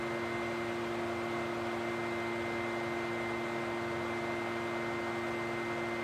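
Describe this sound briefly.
Echo backpack leaf blower's two-stroke engine and fan running at a steady speed: an even rushing drone with a steady high whine over it.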